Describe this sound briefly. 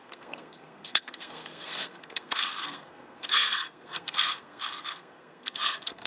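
Handling noise: irregular scraping and rubbing strokes, about a dozen of them, with a few sharp clicks in between.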